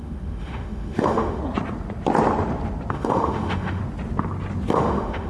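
Tennis rally on a clay court: a tennis ball struck by racket strings four times, sharp pops about a second apart, with fainter ball bounces and shoe scuffs between the hits.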